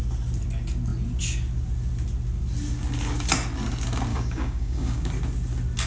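A steady low rumble, with a sharp knock about three seconds in and a few clicks near the end as a rider in boots climbs onto a motorcycle on its stand and sets his feet on the footpegs.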